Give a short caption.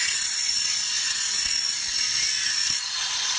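Makita DGA504Z 18 V brushless cordless angle grinder with a Makita grinding disc, grinding the edge of a steel plate under light pressure: a steady, high-pitched grinding hiss.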